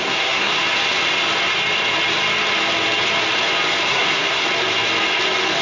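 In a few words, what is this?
drill press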